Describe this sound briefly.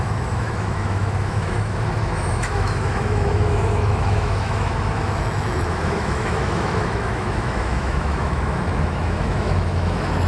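City street traffic: the steady rumble of passing motor vehicles.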